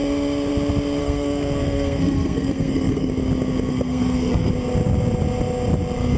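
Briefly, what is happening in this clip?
Motorcycle engine running hard on a ride, heard over heavy low rumble on the camera microphone. Its note holds fairly steady, rises and falls gently with the throttle and dips briefly a couple of times.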